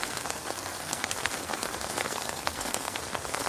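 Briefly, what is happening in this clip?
Steady rain falling on open water: a dense, even hiss of many drops striking the surface, flecked with fine individual ticks.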